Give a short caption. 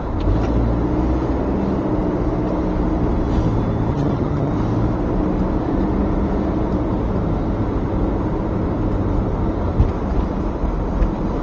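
A car driving.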